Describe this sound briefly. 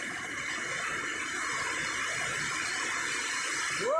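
Steady rushing hiss that holds even throughout.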